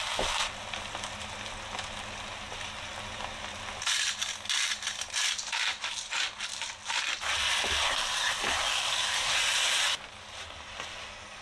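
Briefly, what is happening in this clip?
Food sizzling in a frying pan while a wooden spoon stirs tomato sauce into the ground-meat filling, with repeated scraping strokes against the pan.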